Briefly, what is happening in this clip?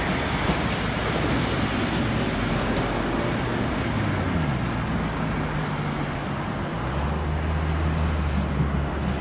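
A low-floor articulated electric tram passing on a curved ballasted track.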